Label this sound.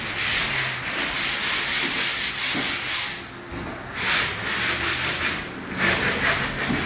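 hand sanding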